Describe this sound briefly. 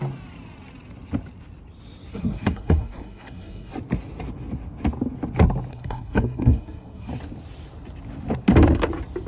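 Knocks and clunks of the plastic Stinger shop vac being handled after it is switched off.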